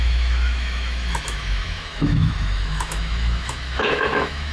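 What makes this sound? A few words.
computer mouse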